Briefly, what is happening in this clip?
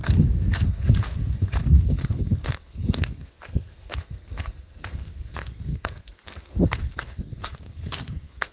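Footsteps of a hiker walking on a dirt and gravel trail, a steady run of crunching footfalls.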